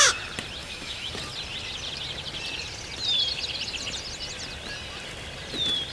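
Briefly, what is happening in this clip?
American crow cawing in three series.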